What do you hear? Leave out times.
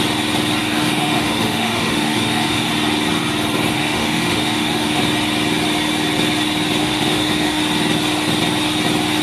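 Large vertical band saw running steadily with a constant mechanical hum as trembesi (rain tree) timber is sawn into planks.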